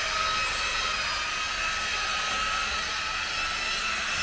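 Electric rotary car polisher running with a steady high whine, its foam pad buffing rubbing compound and wax polish into a car's paintwork.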